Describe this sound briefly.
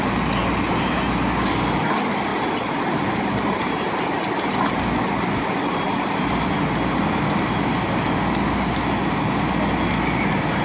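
Fire truck diesel engines running steadily at high idle, a continuous loud, low drone.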